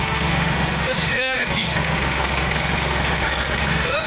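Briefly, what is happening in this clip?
Yanmar 1145 tractor's diesel engine running steadily under load in a low gear, pulling a five-shank subsoiler through the soil, heard from the driver's seat.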